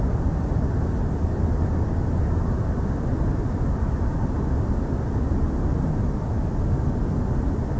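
Steady low rumbling background noise picked up by an outdoor nest-camera microphone, even throughout, with no calls or distinct events.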